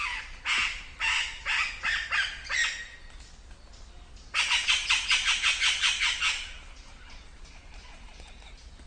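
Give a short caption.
Chachalaca calling.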